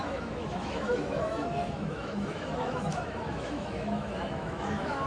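Background chatter of many visitors in a busy indoor shop: overlapping voices at a steady level, no single voice standing out.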